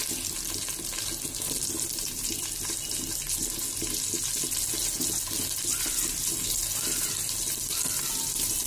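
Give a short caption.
Freshly added sliced onions sizzling in hot oil in a cooking pot: a steady hiss with scattered small pops.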